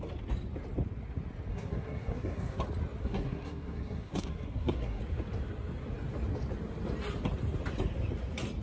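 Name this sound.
steam train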